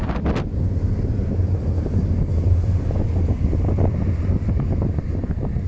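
Wind blowing across the microphone: a steady low rumble with gusty rises and falls, and a short crackle about half a second in.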